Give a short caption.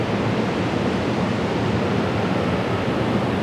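Small waterfall cascading over rocks: a steady rushing of water.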